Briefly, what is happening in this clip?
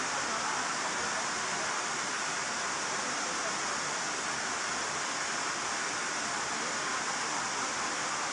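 Heavy tropical downpour: rain falling steadily and hard on a sheet-metal shed roof and the yard around it.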